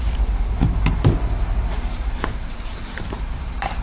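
Several light knocks and clicks from handling a portable external hard drive, its USB cable and its zippered case as they are set down on a rubber work mat, the sharpest about a second in, over a steady low hum.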